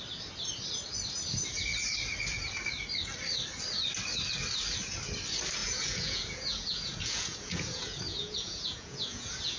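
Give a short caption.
Small birds chirping and twittering continually, faint, with a few sharp clicks now and then.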